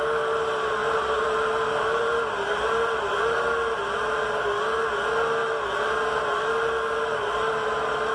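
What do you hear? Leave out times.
Syma X8HW quadcopter's motors and propellers whining steadily, heard close up through the action camera mounted on the drone.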